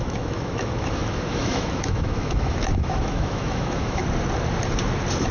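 A few sharp clicks and taps scattered over several seconds as a Schrader valve adapter is fumbled onto a quick-disconnect air fitting by hand, over low steady background noise.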